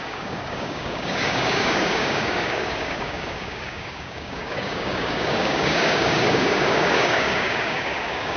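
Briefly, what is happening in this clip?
Small sea waves breaking and washing up a beach of smooth round black pebbles, the wash and backwash rolling and clattering the stones.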